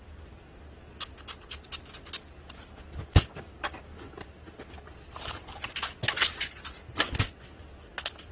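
A scattered run of light clicks and taps. There is one sharper knock about three seconds in, and a busier cluster of taps a little past the middle.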